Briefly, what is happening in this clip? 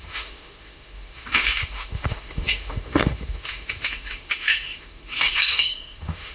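Springfield XD9 Tactical pistol being field-stripped by hand: the slide coming off the frame and the recoil spring assembly and barrel lifted out. This gives a series of scattered metallic clicks, clinks and knocks as the steel parts are handled and set down.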